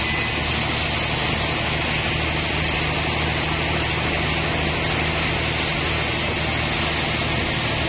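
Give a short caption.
Large sawmill band saw sawing lengthwise through a trembesi (rain tree) log. Its steady hiss of cutting runs over the continuous hum of the mill's drive.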